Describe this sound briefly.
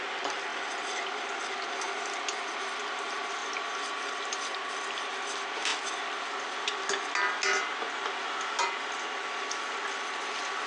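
A silicone spatula stirring and scraping borax solution in a stainless steel saucepan, with scattered clicks and knocks against the pan, over a steady hum. The borax is being dissolved in near-boiling water.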